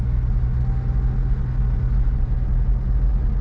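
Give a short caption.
Car cabin noise while driving: a steady low rumble of engine and tyres on the road.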